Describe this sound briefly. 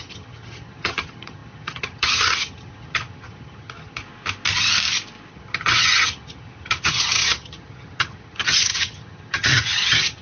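Corded electric screwdriver backing screws out of the plastic base of a Dell Inspiron N5110 laptop, with the screws handled and dropped as they come free.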